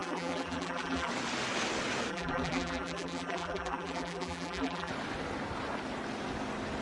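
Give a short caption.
Steady wind and sea wash, with a faint low hum underneath.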